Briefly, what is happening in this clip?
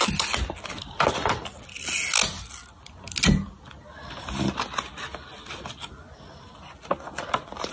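Sheets of paper being handled and folded: intermittent rustling and creasing with a few sharp clicks and knocks.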